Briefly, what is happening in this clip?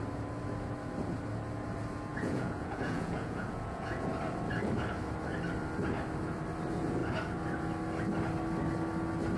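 Running noise heard inside the motor car of a JR 115-series electric train: the DC traction motors hum with steady tones while the wheels knock over rail joints again and again.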